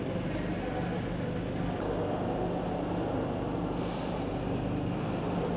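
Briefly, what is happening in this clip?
Steady low machinery hum with an even background haze, from the running demonstration model of a crankless cylindrical-cam marine steam engine.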